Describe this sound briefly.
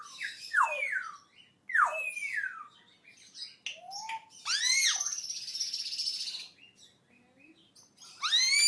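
African grey parrot whistling and calling: a busy string of short whistles sliding up and down in pitch.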